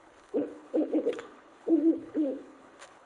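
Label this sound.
owl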